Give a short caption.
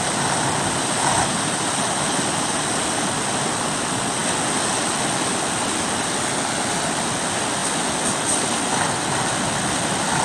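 Steady rushing of a fast muddy flood river, with the drone of a heavy six-wheeled truck's engine as it fords the current.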